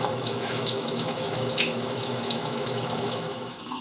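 Kitchen tap running into a stainless steel sink as leeks are washed, fading out near the end.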